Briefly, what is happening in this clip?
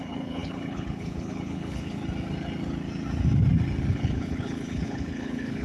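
An engine running steadily in the background.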